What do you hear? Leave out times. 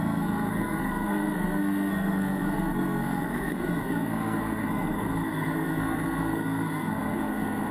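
BMW F 800 GS parallel-twin engine under way, its pitch climbing and dropping back over and over as the revs build and fall.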